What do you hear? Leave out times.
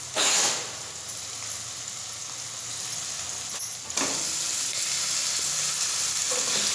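Green beans, onion and potato stir-frying in a metal kadai: steady sizzling, with a spatula scraping and knocking against the pan many times as the vegetables are turned.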